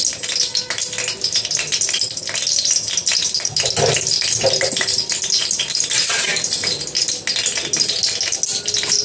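Ghee sizzling and crackling softly as it melts and heats in a kadhai, with a few brief louder noises around the middle. A spatula stirs it near the end.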